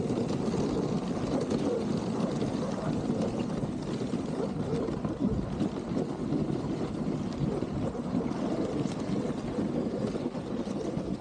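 Dog sled running along a packed snow trail: a steady, rough rumble and scrape from the runners and the sled frame.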